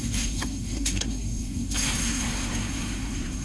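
Cooking at a nonstick frying pan on a gas stove: a utensil tapping the pan with two sharp clicks a little after one second, and a soft hiss around one and a half seconds in as beaten egg mixture is poured in to extend a rolled omelette. A steady low hum runs underneath.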